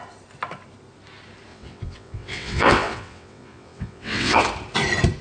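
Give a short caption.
A knife chopping courgettes on a wooden chopping board.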